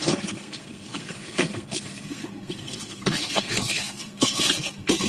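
Plastic bubble wrap rustling and crinkling faintly as hands pull it off a boxed product, with irregular small crackles.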